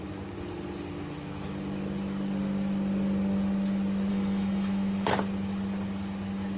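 A steady low hum that grows a little louder in the middle, with one sharp knock about four and a half seconds in.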